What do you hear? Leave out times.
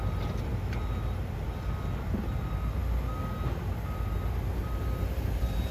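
Heavy diesel earthmoving machinery running steadily.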